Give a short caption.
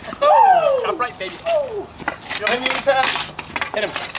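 Street-hockey stick knocking a ball on asphalt: a few sharp clacks.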